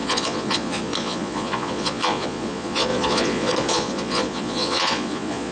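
Hard plastic pieces of a 4x4 Rubik's cube clicking and knocking irregularly as loose center pieces are handled and pressed into the partly assembled cube, with louder clicks about two, four and five seconds in.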